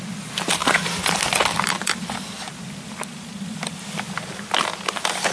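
Cat's paws stepping through dry heather, grass and loose soil: crackling and crunching in two clusters, about half a second in and again just before the end.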